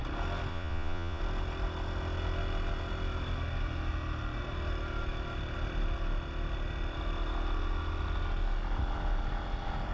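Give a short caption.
Yamaha XT250's single-cylinder four-stroke engine running under way.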